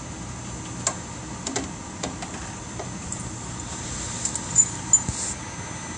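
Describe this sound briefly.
A powered-on TeleVideo 910 CRT terminal humming faintly with thin steady high tones.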